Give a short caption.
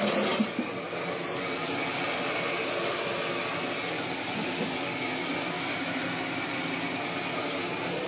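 Gas blowtorch burning with a constant rushing noise, used to singe a carcass.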